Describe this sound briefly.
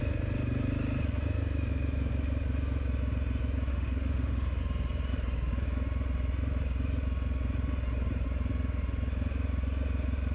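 Dirt bike engine running under way.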